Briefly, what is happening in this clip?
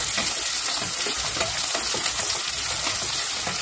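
Chopped onion and tomato sizzling steadily in hot oil in a pressure cooker, with a wooden spatula stirring and scraping against the pan in many small ticks.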